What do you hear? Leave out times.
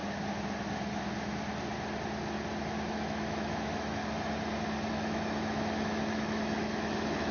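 Class 56 diesel locomotive's Ruston-Paxman 16-cylinder engine working under power as the locomotive pulls away.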